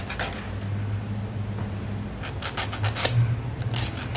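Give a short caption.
A nail file rasps back and forth in quick, rhythmic strokes, shaping soft gel full-cover nail tips.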